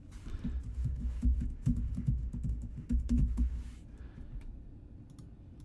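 Computer keyboard typing: a quick run of keystrokes for about four seconds, thinning to a few scattered clicks near the end.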